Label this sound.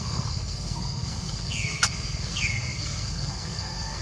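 insects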